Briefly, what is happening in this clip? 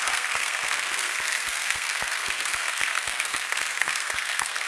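A large audience applauding.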